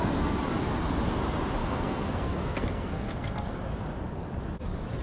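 Wind rumbling on the microphone over the steady wash of surf, easing a little about halfway through, with a few faint clicks in the second half.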